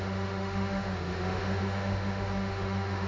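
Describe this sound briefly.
XK X380 quadcopter's motors and propellers running steadily, heard close up through its own onboard camera, the whine wavering in pitch as it manoeuvres.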